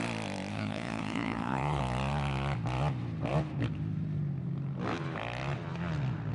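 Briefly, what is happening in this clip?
Racing quad bike engines revving up and down over and over as the quads accelerate out of and brake into dirt-track corners, their pitch rising and falling.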